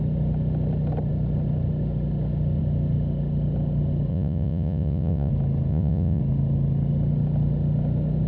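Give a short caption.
ATV engine running steadily while riding a dirt trail at low speed, its pitch rising and falling a little with the throttle.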